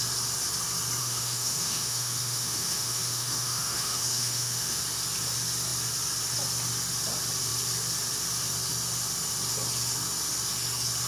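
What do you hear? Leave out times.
Water running steadily from a tap into a bathroom sink as a rabbit is washed, with a steady low hum underneath.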